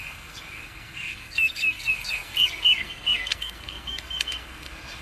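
A songbird calling: a run of short, sharp chirps, each dipping in pitch, about three a second, starting about a second in and tailing off near the end.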